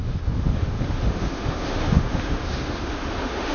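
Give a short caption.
Wind buffeting the microphone of a moving bicycle, in low rumbling gusts.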